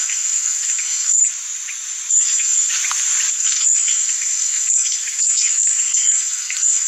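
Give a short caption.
A steady, high-pitched insect chorus.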